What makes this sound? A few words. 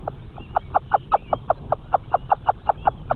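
owl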